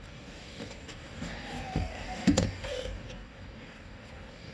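Two dull knocks about half a second apart, over low steady background noise.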